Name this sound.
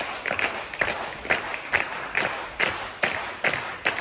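clapping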